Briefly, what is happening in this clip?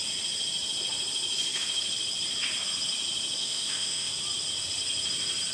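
Steady shrill chorus of insects in several high bands, pulsing finely without a break, with a few faint clicks scattered through it.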